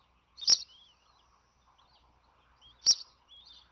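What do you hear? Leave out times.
Bald eagle chicks peeping.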